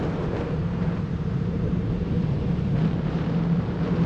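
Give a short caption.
Freefall airflow rushing over a wingsuit flyer's helmet-mounted camera microphone: a loud, steady low rumble of wind noise.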